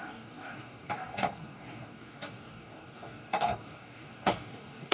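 Scattered sharp clicks and knocks, about six in all, from the air cleaner being fitted back onto the Nissan GA16 engine, some with a brief metallic ring.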